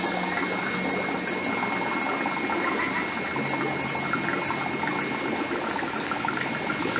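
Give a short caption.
Steady running, trickling water in aquarium tanks, from the tanks' water circulation.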